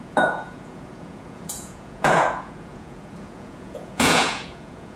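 Three sharp clanks of a metal ladle against a stainless steel pan, about two seconds apart, the first with a brief ringing tone and the last two the loudest, plus a lighter tick between the first two.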